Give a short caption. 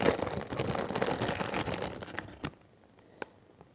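Clear plastic packaging bag crinkling and rustling as it is opened and handled to get a foam squishy out.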